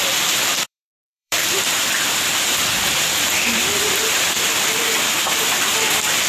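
Steady rain falling on wet ground and puddles, a continuous hiss. About a second in, the sound cuts out completely for about half a second, then resumes.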